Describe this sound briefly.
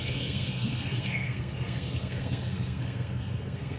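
Birds chirping and singing in the background over a steady low hum.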